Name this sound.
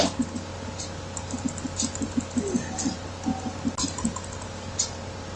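stylus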